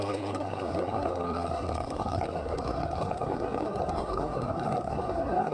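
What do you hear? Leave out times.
Yamaha XJ6's inline-four engine heard from the bike at speed.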